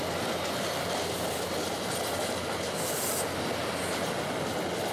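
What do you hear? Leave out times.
MBTA diesel commuter trains.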